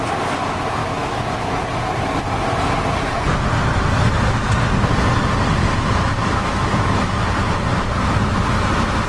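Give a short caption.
Steady road and engine noise inside a moving car's cabin at motorway speed.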